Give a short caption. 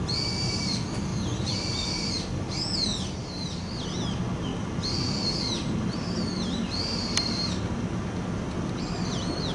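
A bird calling.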